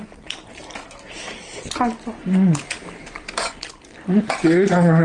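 A spoon clinking and scraping against a metal plate, with scattered short clicks of eating. A person's drawn-out, wavering vocal sound comes about two seconds in and again, louder, near the end.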